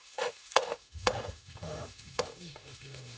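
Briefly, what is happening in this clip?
Chopped onions frying in hot oil in an aluminium pot as they brown, stirred with a slotted steel skimmer. The oil sizzles steadily under a string of sharp metal scrapes and knocks of the skimmer against the pot.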